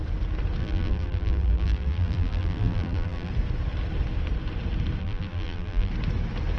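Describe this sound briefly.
Wind rushing over a bike-mounted action camera's microphone while riding.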